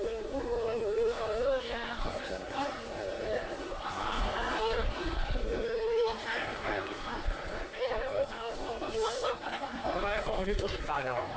No., Jishan Street, Ruifang District, New Taipei City, Taiwan - Audio Postcard, Taiwan, JiuFen Old Street (九份老街), 12 11 2018
Recorded street scene at JiuFen Old Street (九份老街) with my Tascam DR-40
Voices of vendors, visitors and an erhu player in the background.
Find more recordings trough following link:
12 November 2018, 11:00